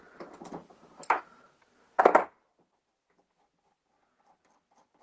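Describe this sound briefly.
Hands working on a two-stroke Keihin carburettor and its rubber fuel hoses: scattered clicks, taps and rustles of small parts.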